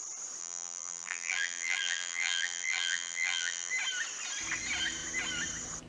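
A bird calling over and over, a short bent note repeated about twice a second, over a steady high drone of insects in coastal sandy-soil forest (restinga).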